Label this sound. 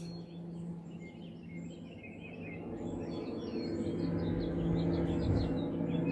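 motorboat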